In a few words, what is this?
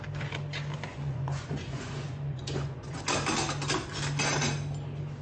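dishes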